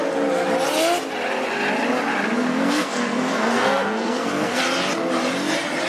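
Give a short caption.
Drift cars' engines revving up and down hard, with tyres squealing and skidding as two cars slide sideways in tandem through a corner in clouds of tyre smoke.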